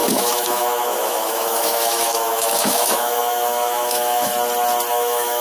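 A chainsaw idling steadily, with a few sharp knocks of freshly sawn hardwood boards being shifted.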